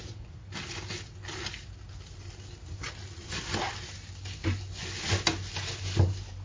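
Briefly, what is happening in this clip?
Thin plastic bag crinkling as it is peeled off a bowl of risen bread dough, in an irregular run of short crackles.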